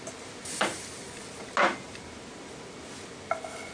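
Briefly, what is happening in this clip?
Chopsticks and a pan clinking against ceramic bowls while food is served out.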